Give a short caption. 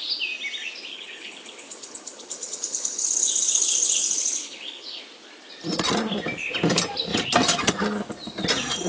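Birds chirping and twittering.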